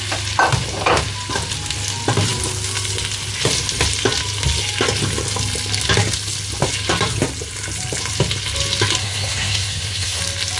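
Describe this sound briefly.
Onion, potatoes and carrots sizzling as they are sautéed in a stainless steel pot, stirred with a metal spoon that clicks and scrapes against the pot many times. A steady low hum runs underneath.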